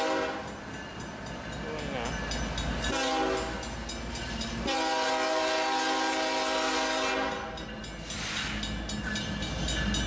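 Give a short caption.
Union Pacific diesel locomotive sounding its multi-note air horn at a grade crossing.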